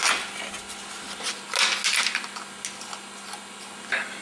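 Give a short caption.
Hand rubbing and scraping over a brass-and-tortoiseshell Boulle marquetry panel to clear off surplus engraving paste. The strokes are short and irregular, with a few sharp clicks, over a steady mains hum.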